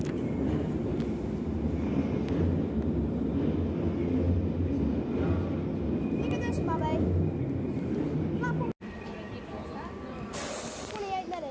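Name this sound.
subway train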